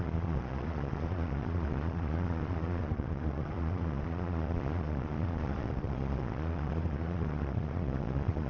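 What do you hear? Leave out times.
Yamaha MT-25's parallel-twin engine held flat out near its top speed of about 184 km/h, a steady drone under heavy, unbroken wind rush on the microphone.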